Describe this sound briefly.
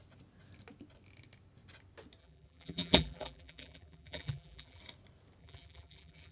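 Small clicks and scrapes of hand tools and small metal parts as screws and nuts are tightened on an RC car chassis's battery mount. The clicks come irregularly.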